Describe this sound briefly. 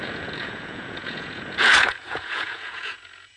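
RC Spitfire model's motor running flat out as a loud, steady whine, heard up close from a camera on the nose.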